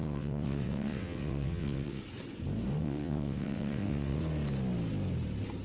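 UAZ's ZMZ-409 petrol engine revving up and down repeatedly under heavy load as the four-wheel-drive truck is driven hard through deep mud.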